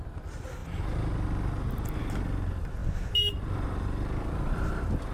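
Motorcycle on the move: engine rumble with wind noise on the microphone, getting louder about a second in. A short horn toot comes around three and a half seconds in.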